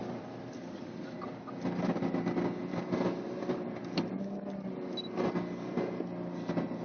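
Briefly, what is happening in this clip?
Inside the cabin of a 4x4 SUV driving over sand dunes.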